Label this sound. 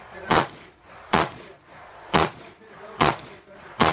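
impacts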